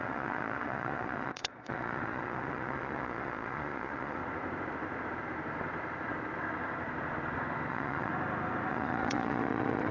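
Suzuki GSX-R 750 streetfighter motorcycle running at low speed under a helmet camera, with steady wind and road noise. The sound drops out briefly with a click about one and a half seconds in, and the engine rises in pitch near the end as it picks up speed.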